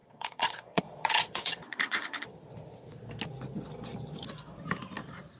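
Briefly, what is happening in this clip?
Handling noises from a cordless angle grinder.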